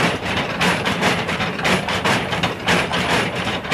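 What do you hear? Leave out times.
Motor-driven multi-pestle pounding mill working steadily.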